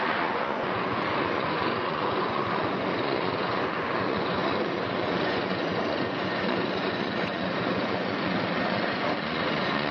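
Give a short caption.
Loud, steady machine noise with no clear beat or break.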